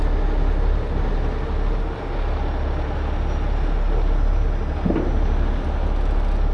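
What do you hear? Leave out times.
Heavy rotator tow truck's diesel engine running steadily under load, powering the boom and winches that lift and swing a box truck on its lines.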